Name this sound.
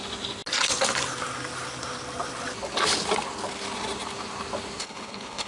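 knife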